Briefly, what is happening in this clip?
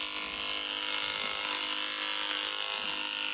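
Electric horse clippers buzzing faintly and steadily as they trim the short hair on a Friesian horse's lower jaw and face.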